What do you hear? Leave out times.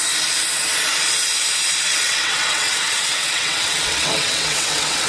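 Baldwin 4-6-2 Pacific steam locomotive standing with steam hissing.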